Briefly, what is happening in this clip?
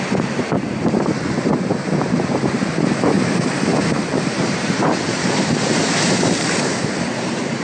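Hurricane swell breaking as surf, a steady rushing wash of waves with wind gusting on the microphone.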